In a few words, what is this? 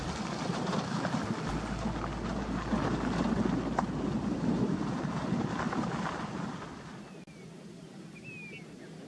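wind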